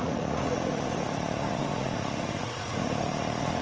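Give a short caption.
Dense, unbroken roar of live amplified noise.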